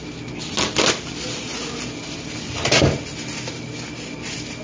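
A thin plastic grocery bag being handled, rustling and crinkling in short bursts: twice about a second in, and once more loudly about three seconds in.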